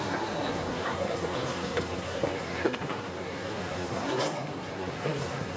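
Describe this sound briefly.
Hitachi 870 XXL long-reach demolition excavator running steadily as its high-reach tool breaks into the concrete of a building, with several sharp cracks of concrete and debris at intervals.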